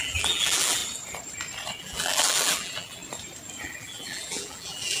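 Goat tearing off mouthfuls of grass close up: short ripping crunches, twice, the louder one about two and a half seconds in.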